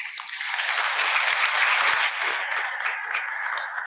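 Audience applauding after a speech, building over the first second and easing off near the end.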